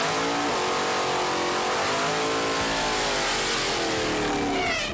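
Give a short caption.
Chevrolet Malibu drag car's engine running loud and steady.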